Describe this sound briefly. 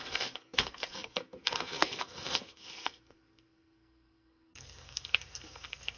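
Daegu-style flat dumplings frying in oil in a nonstick pan, sizzling with many small pops.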